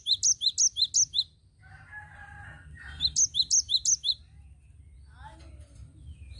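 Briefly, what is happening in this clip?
Cinereous tit (gelatik batu) singing.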